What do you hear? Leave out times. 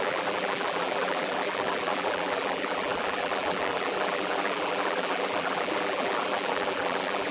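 The Dungeness River rushing over shallow, rocky rapids and gravel riffles: a steady wash of running water.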